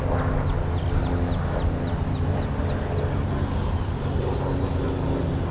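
RC model aerobatic plane's motor droning steadily as it flies overhead.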